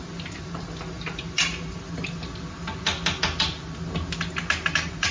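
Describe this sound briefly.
Scattered sharp clicks and light crackles from a thin, dry cooked flour sheet being handled and rolled into a cone by hand.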